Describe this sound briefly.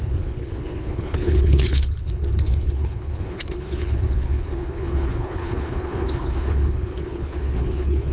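A moving road vehicle.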